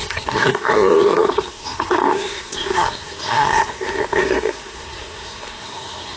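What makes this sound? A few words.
animal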